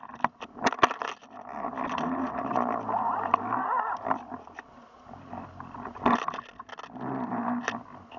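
Muffled underwater sound picked up by a camera housing on a fishing line: irregular knocks and scrapes as the line jerks, over a low hum from the boat's engine carrying through the water.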